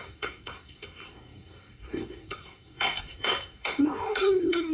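Forks and spoons clinking and scraping on dinner plates, a run of quick sharp clicks. About four seconds in, a baby lets out one long vocal sound that slides down in pitch.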